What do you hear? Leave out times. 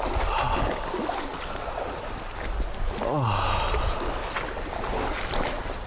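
Shallow creek water running and sloshing around a wader, with scattered light knocks.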